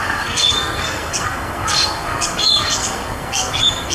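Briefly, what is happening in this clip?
Birdsong ambience.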